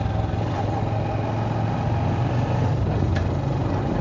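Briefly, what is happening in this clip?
Honda motorcycle engine running at a low, steady pace while riding.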